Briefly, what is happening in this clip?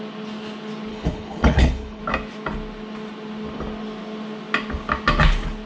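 Clicks and knocks of parts being handled: a split nylon bearing block and its pin being fitted onto a steel pedal tube.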